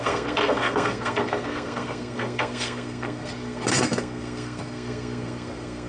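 Metal tools clinking and tapping against a small diesel engine's parts as they are handled, with one louder metal clank about four seconds in. A faint steady hum runs underneath.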